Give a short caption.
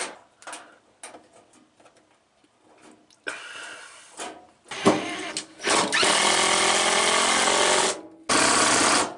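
Cordless drill driving screws.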